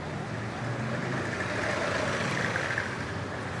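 City street traffic noise, a steady wash of passing vehicles that grows a little louder after the first second.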